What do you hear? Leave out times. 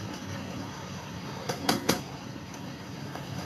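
A cooking utensil tapping and knocking against a stainless steel saucepan: single taps early on.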